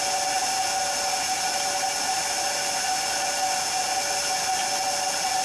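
Steady hiss with a constant mid-pitched hum and fainter whines above it, unchanging throughout: the self-noise of an underwater baited camera recording inside its sealed housing.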